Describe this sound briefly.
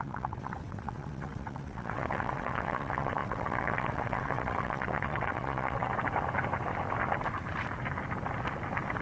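Plastic whistle melting and bubbling in a flame: steady sizzling with dense fine crackles.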